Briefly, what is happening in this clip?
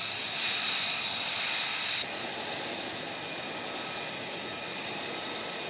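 F-35B Lightning II jet engine running on the ground while taxiing: a steady high whine over a broad rushing roar. The tone and loudness change abruptly several times.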